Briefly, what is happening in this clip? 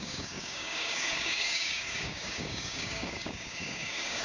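Steam locomotive 60163 Tornado, a three-cylinder LNER Peppercorn A1 Pacific, hissing loudly as steam blows from its open cylinder drain cocks while it moves slowly.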